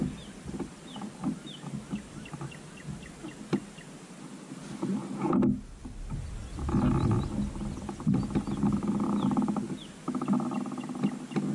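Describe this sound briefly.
Irregular knocks and rattles on a plastic fishing kayak's hull and gear, with faint quick ticking, while a fish is fought on a bent rod.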